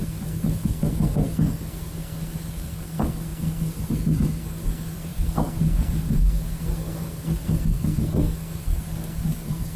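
A cotton bud dabbing paint dots onto paper on a table: a series of soft, irregular taps. A steady low hum runs underneath.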